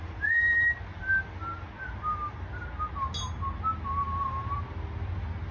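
A person whistling a short tune of about a dozen notes that step downward in pitch. The first note is the loudest and the tune ends on a longer held note.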